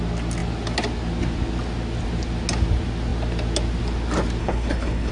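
Scattered light clicks and taps of hands and plastic and metal parts as a radiator is worked loose from its mounts, over a steady low hum.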